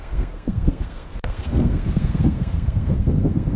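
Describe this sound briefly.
Wind buffeting the camera's microphone at the sea's edge.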